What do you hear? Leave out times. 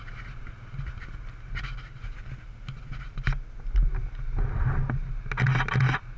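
Microphone handling noise from a phone being held and moved.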